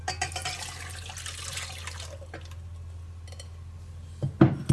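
Liquid from grated potatoes poured off out of a glass bowl, a splashing pour of about two seconds that leaves the settled potato starch behind. Near the end, a few sharp knocks.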